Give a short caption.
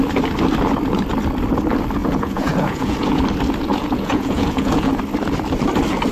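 Mountain bike rolling fast down a rough forest trail: steady tyre noise over stones and dry leaves, with the bike rattling and knocking over the bumps.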